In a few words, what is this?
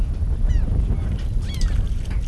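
gull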